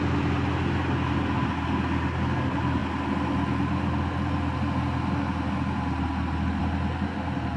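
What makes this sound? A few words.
tractor engine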